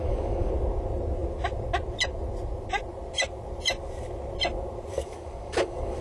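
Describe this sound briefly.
Peregrine falcons calling.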